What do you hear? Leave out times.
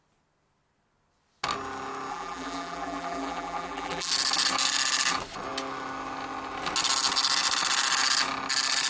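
Dot matrix printer printing two lines of text: a steady pitched motor hum, broken by three loud buzzing bursts as the print head fires across the paper.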